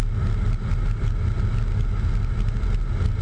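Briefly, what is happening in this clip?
Steady cockpit noise of a Cessna Citation X business jet in flight at low altitude on approach: a loud, even low rumble of airflow and engines with a faint steady hum above it.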